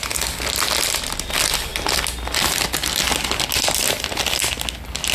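Clear plastic packets holding coils of plastic basket-weaving wire crinkling as a hand handles them, an uneven crackle with a few sharper crinkles in the middle and near the end.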